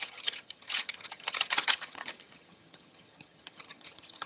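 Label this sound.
foil wrapper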